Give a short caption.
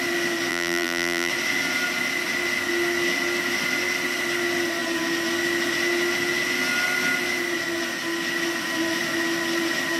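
Moosha commercial blender running steadily at high speed inside its clear sound enclosure, blending milk, cappuccino powder and ice cubes into an iced drink. An even whine that holds its pitch throughout.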